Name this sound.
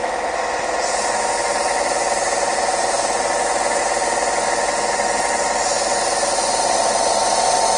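belt sander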